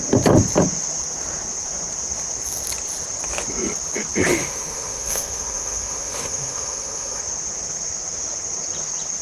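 Steady high-pitched drone of a summer insect chorus, with a brief splash of water about half a second in.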